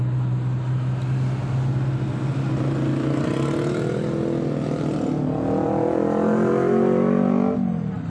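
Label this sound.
motorcycle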